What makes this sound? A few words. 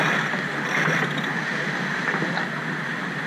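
sailboat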